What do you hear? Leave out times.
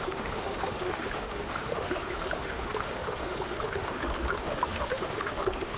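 Small creek running in a shallow cascade over rocks: a steady rush of water with constant small splashes and gurgles.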